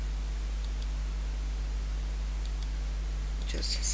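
Computer mouse clicks over a steady low electrical hum: faint single clicks about a second in and near three seconds, then a louder cluster of clicks near the end.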